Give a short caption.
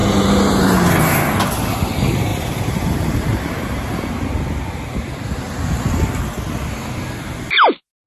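City street traffic: cars and a truck passing.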